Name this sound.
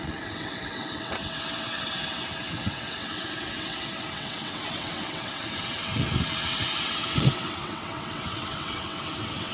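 jet engine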